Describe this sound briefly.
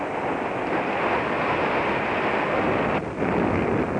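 Wind rushing over the microphone in flight.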